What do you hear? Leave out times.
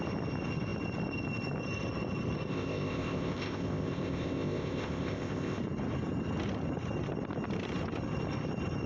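Motorcycle engine running steadily while riding, mixed with wind rumble on the microphone.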